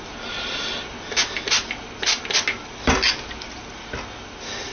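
Metal burger ring molds and a push-down burger press clinking and knocking as the vegetable mix is pressed down into the rings on a baking tray: a handful of short, light knocks, the strongest about three seconds in.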